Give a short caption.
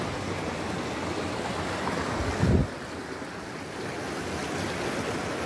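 Steady rushing of a river running fast over rocks and small rapids.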